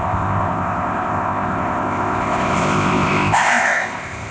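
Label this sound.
fire engine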